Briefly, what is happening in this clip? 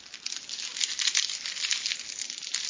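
Sandwich wrapping paper crinkling and rustling as a wrapped sandwich is handled and lifted from a kraft paper box. A few sharp crackles come first.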